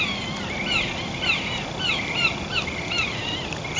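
A run of short, high chirping calls, each a quick rising-and-falling note, repeated several times a second at a low level.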